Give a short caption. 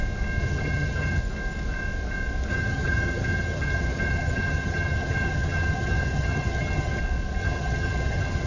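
CN freight train's diesel locomotives approaching in the distance, a steady low rumble. A steady high ringing with a faint regular beat runs over it.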